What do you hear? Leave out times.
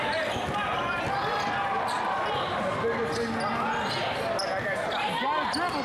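Basketball bouncing on a hard court as players dribble, with many overlapping voices of players, coaches and spectators calling out.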